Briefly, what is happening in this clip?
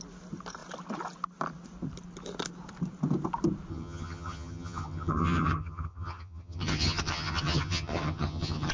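Wind rumbling on the microphone over water sloshing around a sea kayak.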